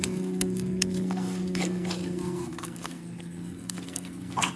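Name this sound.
trowel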